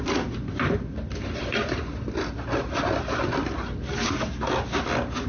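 Scissors cutting through corrugated cardboard: irregular snips and crunches, with the cardboard rustling and scraping between cuts.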